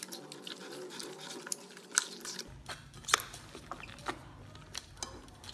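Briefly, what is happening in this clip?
Slime being squeezed and kneaded by hand in a glass bowl: wet, sticky squishing with many small irregular clicks and pops.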